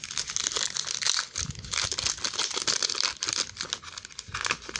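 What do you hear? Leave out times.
Foil wrapper of a trading-card pack crinkling as it is handled and torn open, a dense run of irregular crackles.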